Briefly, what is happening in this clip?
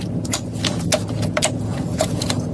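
Slime being squeezed and pulled by hand: scattered sticky clicks and small pops.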